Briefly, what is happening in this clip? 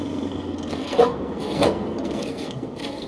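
Kindling crackling and popping sharply as it catches in a coal forge.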